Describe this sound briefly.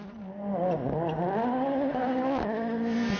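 Rally cars driven flat out on gravel, one after another, engines revving up and dropping back through gear changes, with gravel and dust thrown from the tyres.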